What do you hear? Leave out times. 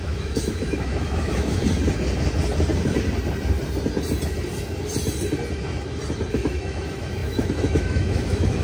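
A long freight train's cars rolling past at track side, with steel wheels clattering over the rail joints and a steady heavy rumble.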